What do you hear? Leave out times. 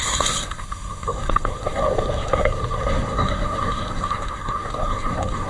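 Scuba diver breathing through a regulator underwater.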